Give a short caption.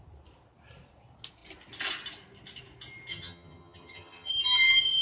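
A LiftMaster garage door opener runs with a faint steady hum, driving a sliding metal gate, with a few light clicks and knocks.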